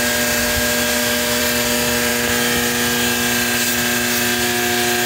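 A steady electrical hum made of several steady tones at once, noisy enough for the speaker to remark on it.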